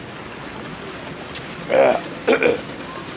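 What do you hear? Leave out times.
Short wordless vocal sounds from a voice, in brief bursts.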